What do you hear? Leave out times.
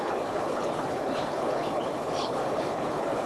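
Steady rush of river current washing around a sea kayak on the water.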